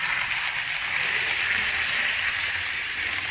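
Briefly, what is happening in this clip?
Model diesel multiple unit running along the track, its motor and wheels on the rails.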